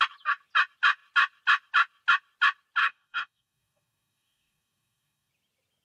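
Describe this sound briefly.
Hen turkey calling.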